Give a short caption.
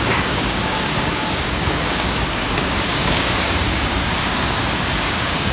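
Heavy rain falling during a storm: a steady, even hiss with a low rumble underneath.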